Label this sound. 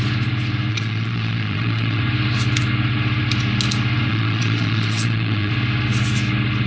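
hum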